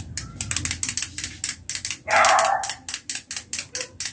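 Clockwork mechanism of a small wind-up toy chick running, a fast train of light ticks several times a second, interrupted once by a brief louder sound about halfway through.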